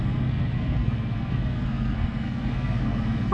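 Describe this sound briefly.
Lxd2 narrow-gauge diesel-hydraulic locomotive approaching and passing with its coaches, its engine growing louder as it nears.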